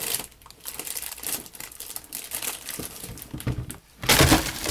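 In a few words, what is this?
plastic wrapping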